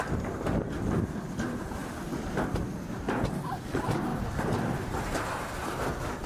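Toboggan sled running down a metal slide chute: a steady rumble and rattle with frequent sharp clicks and knocks.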